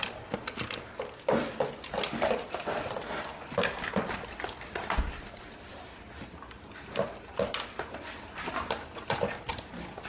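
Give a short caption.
A dog eating dry kibble from a plastic Fun Feeder slow-feeder bowl: irregular clicks and clatters as kibble and teeth knock against the plastic ridges, mixed with chewing.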